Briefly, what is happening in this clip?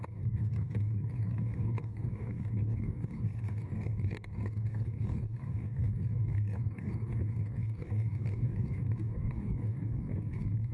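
Loud, steady wind noise and rumble on a rider-mounted camera microphone from a mountain bike being ridden at speed, with three brief dips in loudness.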